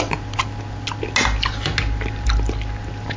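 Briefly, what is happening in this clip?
Close-miked eating sounds of soft tofu ramen from a spoon.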